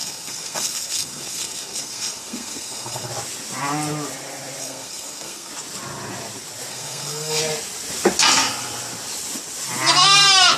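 Ewes and lambs bleating: a few short, low bleats, then one loud, higher-pitched bleat near the end. A sharp knock comes just before the loud bleat.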